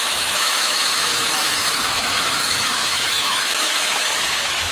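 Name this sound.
angle grinder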